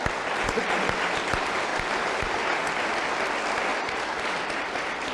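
Audience applause, with one person's hand claps close to the microphone standing out at about two a second for the first two and a half seconds.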